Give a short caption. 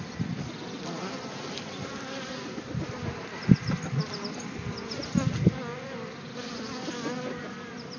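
Honeybees buzzing around a beehive, a steady wavering drone, with several short low thuds now and then and a few faint high chirps.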